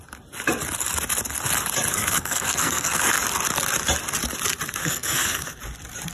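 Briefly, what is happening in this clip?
Tissue paper crinkling and rustling as a hand and a hamster move about in it, with close handling noise.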